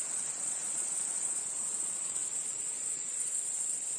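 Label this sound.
river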